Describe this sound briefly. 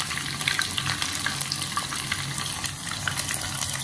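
Battered coral mushroom pieces deep-frying in a small pot of hot oil: a steady sizzle full of small crackling pops.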